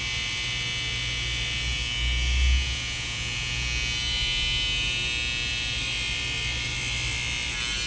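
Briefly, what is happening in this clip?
Babyliss Skeleton FX cordless hair trimmer running steadily with a high buzz, freshly fitted with a new cam follower to quiet it.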